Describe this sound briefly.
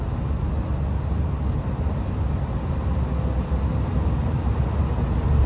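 Inside a double-decker bus.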